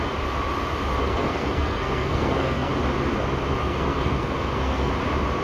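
Seibu 6000 series electric train with Hitachi GTO inverter, heard from inside the car while running: a steady low rumble of wheels and motors with a thin, steady high whine.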